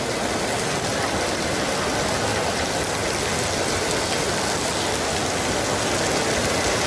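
Heavy rain falling in a steady downpour, an even hiss with no break.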